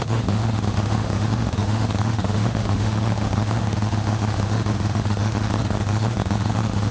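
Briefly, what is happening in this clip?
The supercharged V8 of a front-engine dragster idling loud and steady.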